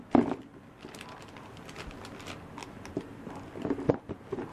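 Clear plastic tackle boxes and packs of soft-plastic baits being handled and shifted: scattered plastic clicks and knocks, a sharp one just after the start and a cluster near the end.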